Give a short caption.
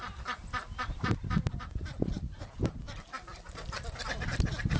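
A flock of ducks quacking and chattering continuously.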